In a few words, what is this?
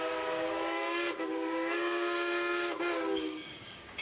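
train whistle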